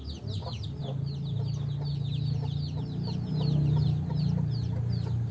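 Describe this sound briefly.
A steady, fast, high-pitched chirring of insects runs under chickens clucking in the background.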